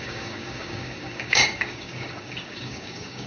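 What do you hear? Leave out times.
Breaded bread cutlet deep-frying in hot refined oil in a kadai, a steady faint sizzle.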